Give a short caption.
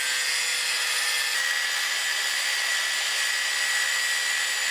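Handheld angle grinder with a cut-off wheel cutting into a weld on the frame of a 1949 Allis-Chalmers G tractor. It runs at a steady, even pitch with a high whine throughout.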